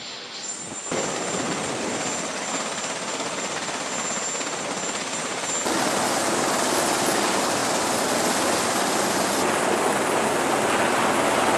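Helicopter engines and rotors running on a carrier flight deck, a steady rushing noise. It changes abruptly and grows louder about half a second in and again about five and a half seconds in.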